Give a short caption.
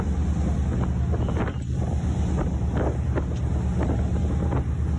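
Wind buffeting the microphone over the rush of a sportfishing boat's wake and engine while it trolls through rough sea.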